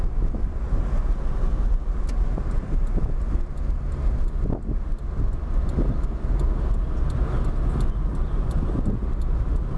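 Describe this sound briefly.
Steady road noise heard from inside a moving car's cabin: a low, even rumble of tyres and engine at cruising speed.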